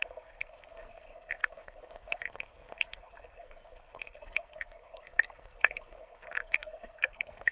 Soundscapes > Other
Subject : Hydrophone recording of Ruisseau de Caussels. A little down a riffle. Date YMD : 2025 October 06 Location : Albi 81000 Tarn Occitanie France. WIth a DIY piezoelectric hydrophone. Weather : Nice sunny day. Low to no wind. Processing : Trimmed and normalised in Audacity. Notes : Thanks to Felix Blume for his help and instructions to build the microphone, and Centre D'art le Lait for organising the workshop to build the DIY hydrophone. Note Rivers are low. Tarn probs has 1m less and Ruisseau Caussels some 30cm less.